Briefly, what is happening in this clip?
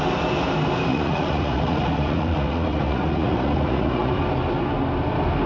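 Boeing 747 takeoff soundtrack from a Dolby Atmos demo, played loud through home-theater speakers.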